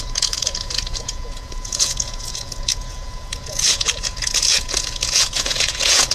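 Foil wrapper of a Panini Prizm basketball hobby pack being torn open and crinkled by hand: a run of crackling rips and rustles, loudest about four seconds in and again about six seconds in.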